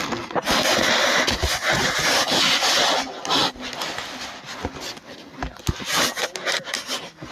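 Small rocks being poured into a round metal tin: a knock at the start, a dense rattling clatter for about two seconds, then scattered clicks and rubbing.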